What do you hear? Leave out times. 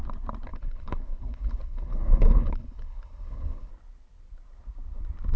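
Inflatable kayak running shallow rapids: water splashing and rushing around the hull.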